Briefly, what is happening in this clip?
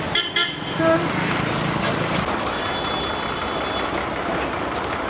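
Bus engines and traffic running steadily at a bus-stand gate.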